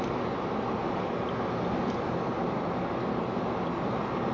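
Steady road and engine noise inside a car's cabin while cruising at motorway speed.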